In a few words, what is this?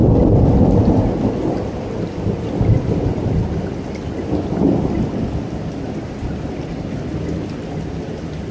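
thunderstorm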